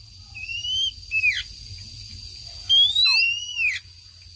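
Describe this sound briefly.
Female oriental magpie-robin's lure call.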